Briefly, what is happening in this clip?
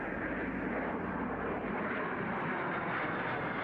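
Lockheed Martin F-22 Raptor jet fighters flying overhead in pairs, their F119 turbofan engines making a loud, continuous jet roar. Whining tones fall in pitch as each jet passes by.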